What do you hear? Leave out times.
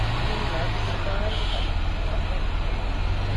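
Engine of a lifted 4x4 off-road SUV running with a steady low rumble as the vehicle creeps slowly forward, its pitch shifting a little as it moves.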